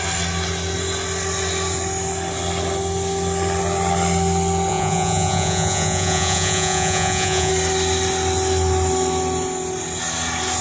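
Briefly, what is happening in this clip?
Align T-Rex 550E electric RC helicopter in flight: the steady hum of its spinning rotor blades with the whine of its electric motor, the pitch holding nearly level with small wavers.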